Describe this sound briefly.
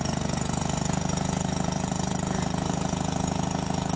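1939 Maytag Model 72 twin-cylinder two-stroke gas engine running steadily while powering a converted electric wringer washer.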